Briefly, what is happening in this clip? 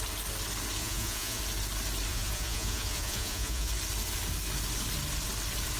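Whole red chillies frying in oil in a granite-coated wok, a steady sizzle, as they are fried until half-cooked and stirred with a spatula.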